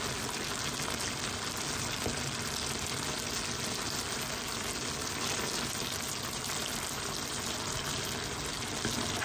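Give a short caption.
Diced chicken breast and vegetables cooking in their juices in a pan: a steady bubbling sizzle.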